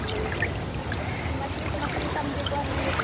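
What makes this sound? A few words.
water lapping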